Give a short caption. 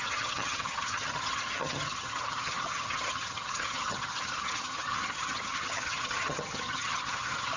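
Water pouring from a pipe onto sweet potatoes in a stainless steel bowl, splashing steadily as they are rubbed clean by hand, with an occasional knock against the bowl.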